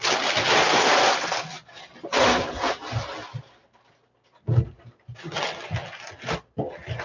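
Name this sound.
packing paper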